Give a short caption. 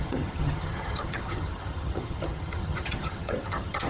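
Brake cable pliers working on an emergency brake cable clamp: a few scattered light metallic clicks.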